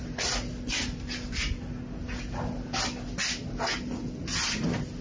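Footsteps scuffing on a concrete floor, about two steps a second, over a faint steady hum.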